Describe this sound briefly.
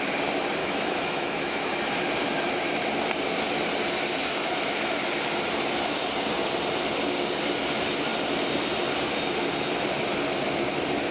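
Boeing 737-800's twin CFM56-7B turbofan engines running at taxi power: a steady jet rumble and hiss.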